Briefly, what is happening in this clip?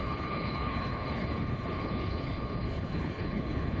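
The General Electric CF6-50 turbofans of an MD-10-30F jet freighter running at low taxi power as it taxis. A steady rumble carries a high engine whine held on two steady pitches.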